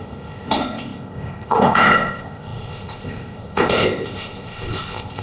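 A steel serving spoon knocks and scrapes against a steel cooking pot and a ceramic platter as rice is dished out. There are a few separate clatters, the loudest about one and a half seconds in.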